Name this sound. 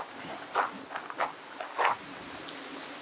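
footsteps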